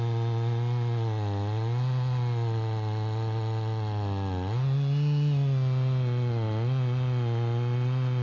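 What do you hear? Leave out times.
Two-stroke chainsaw idling.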